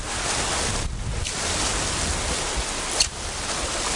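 Wind buffeting the microphone over the wash of ocean surf, with two short lulls, one about a second in and one near the end.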